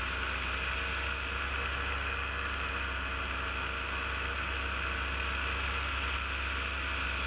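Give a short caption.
Paramotor engine and propeller running at a steady cruise throttle, mixed with steady wind noise on the microphone.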